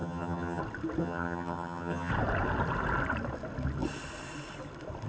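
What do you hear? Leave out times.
Scuba diver breathing through a regulator underwater.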